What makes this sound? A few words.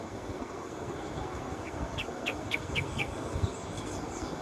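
bird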